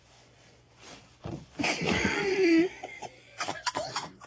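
A person's short, loud burst of wordless vocal noise about one and a half seconds in, lasting about a second and a half, followed by a few short clicks.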